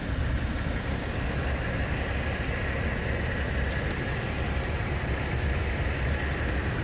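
Wind rumbling on a phone's microphone outdoors: a steady low buffeting over a faint hiss that swells slightly in the middle.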